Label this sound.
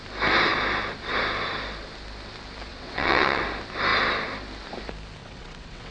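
breathing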